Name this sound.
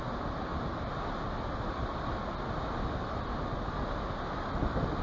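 ferry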